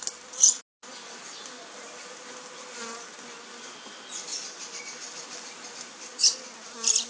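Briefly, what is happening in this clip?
Orange-and-black wasp buzzing faintly and steadily, with about six short, sharp, high chirps or clicks over it, the loudest sounds here.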